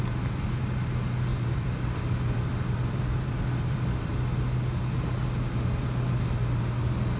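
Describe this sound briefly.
Claas Lexion 430 combine harvester running while threshing rapeseed: a steady low hum of engine and threshing machinery that grows slightly louder as the machine comes closer.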